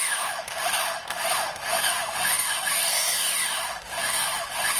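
HiKOKI 36 V brushless plunge-cut track saw running free with its trigger pulsed, so the motor whine rises and falls several times as the blade slows and picks up again. On battery power the saw restarts without waiting for the blade to stop, as expected.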